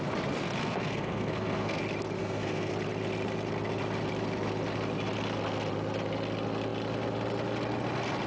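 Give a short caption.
The FAMOS ten-cylinder diesel engine of a BVP M80A tracked infantry fighting vehicle running under way, heard up close from on top of the vehicle.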